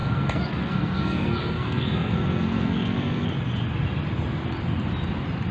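Steady low outdoor rumble of distant traffic, with a sharp click about half a second in and a few faint short high chirps.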